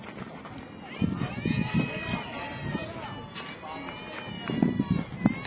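Voices of softball players and onlookers calling out and chattering across the field, with several high-pitched calls overlapping in the middle.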